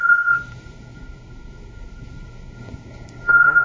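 Two beeps from a Yaesu FTM-500D mobile transceiver, each one steady tone of the same pitch lasting about half a second: the first as OK is pressed to restore all memories from the SD card backup, the second near the end as the restore completes.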